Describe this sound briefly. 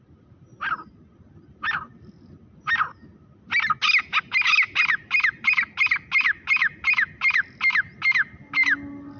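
Grey francolin calling.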